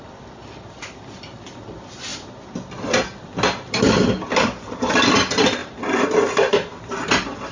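Dishes and cutlery clattering: a quick run of knocks and clinks as bowls and utensils are handled, starting about two and a half seconds in.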